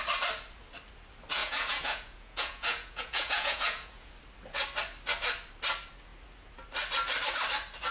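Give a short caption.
Hand saw cutting through a stained wooden hatchet handle, in runs of quick back-and-forth strokes with short pauses between them.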